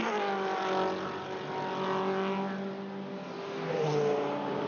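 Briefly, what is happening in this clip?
Mugen 4.0-litre V8 of a Panoz LMP07 prototype race car at speed, its pitch dropping as it passes. It holds steady through a corner.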